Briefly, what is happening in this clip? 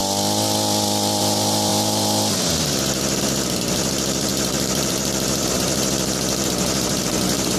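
Echo GT-225 trimmer's small two-stroke engine, freshly fitted with a new carburetor kit and fuel lines.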